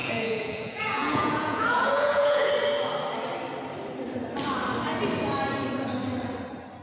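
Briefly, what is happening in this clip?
Voices echoing around a large indoor sports hall, with a few sharp thuds of badminton rackets hitting the shuttlecock and players' footsteps on the court.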